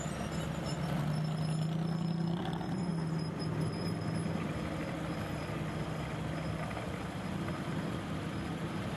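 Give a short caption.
Classic cars and pickup trucks driving slowly past, their engines running at low speed in a steady overlapping drone.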